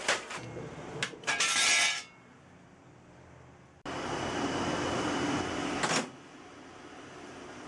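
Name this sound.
power hammer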